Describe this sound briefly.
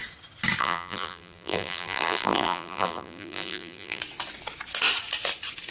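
Cardboard and paper packaging being handled: irregular rustling and scraping with sharp clicks and snaps as the inner tray and the cardboard cable holder are lifted out and pulled apart.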